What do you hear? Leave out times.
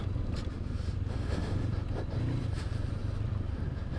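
Honda CB500X's 471 cc parallel-twin engine running while riding a dirt trail, the throttle rising and falling.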